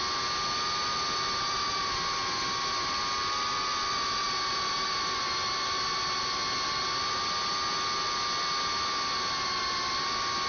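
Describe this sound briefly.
FPV quadcopter's brushless motors and propellers, recorded by its onboard camera.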